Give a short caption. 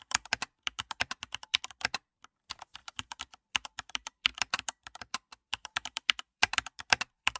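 Typing on a computer keyboard: a quick, irregular run of key clicks, broken by a few short pauses.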